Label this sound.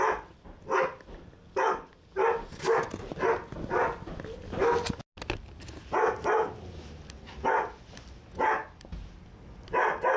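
dog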